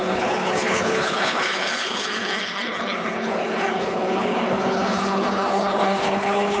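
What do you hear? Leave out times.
Several 350cc two-stroke racing outboard engines running at high revs as the tunnel-hull race boats pass, more than one engine note at once, each rising and falling in pitch as the boats go by and throttle through the turns.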